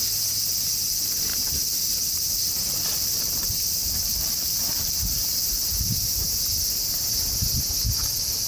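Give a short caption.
A steady, unbroken high chorus of summer insects shrilling, with a few faint clicks and soft knocks of handling underneath.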